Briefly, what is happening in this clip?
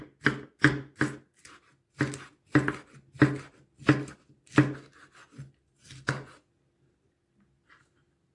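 Kitchen knife chopping a red bell pepper on a wooden cutting board.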